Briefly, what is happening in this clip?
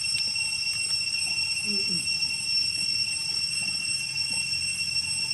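Evening insect chorus: one unwavering high-pitched whine over a low rumbling haze.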